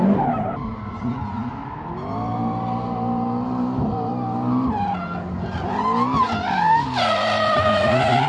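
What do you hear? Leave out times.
McLaren MP4-12C GT3's 3.8-litre twin-turbo V8 revving hard in a drift, its pitch rising and dropping again and again through quick gear shifts.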